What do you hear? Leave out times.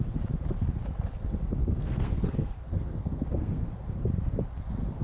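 Wind buffeting the microphone in an uneven low rumble.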